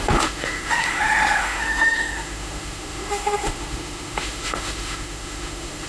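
A rooster crowing once, about a second and a half long, starting about a second in, with a fainter call soon after. At the start a plastic scoop scrapes and knocks in a bucket of dry cement mix, and two knocks come near the end.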